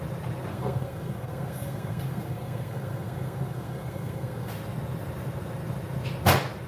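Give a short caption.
Steady low hum, like a running kitchen fan.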